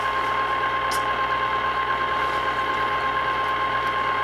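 Electric cheese-sauce fountain (a chocolate-fountain machine) running: its motor and auger give a steady mechanical hum with a constant high tone over it, loud enough to compete with a voice.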